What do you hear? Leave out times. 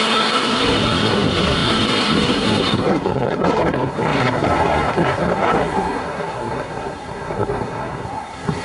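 Johnson 15 HP two-stroke outboard running at full throttle with the jon boat on plane.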